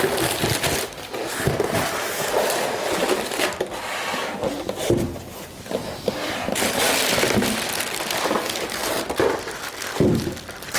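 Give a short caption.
Styrofoam packing blocks rubbing, knocking and squeaking as they are pulled apart.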